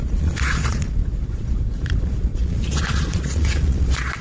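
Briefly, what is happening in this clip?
Footsteps crunching on sand strewn with broken shells, with a few sharp clicks among them.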